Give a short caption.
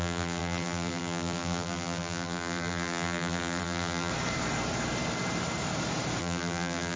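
Skoda W 200 HB CNC ram-type floor boring mill face-milling steel: a steady low machine hum under a continuous hiss of cutting and coolant spray, unchanging throughout.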